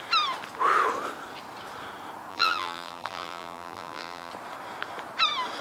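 An animal calling outdoors: three short cries that each fall in pitch, a couple of seconds apart.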